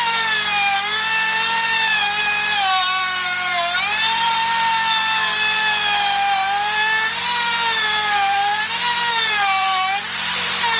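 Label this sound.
router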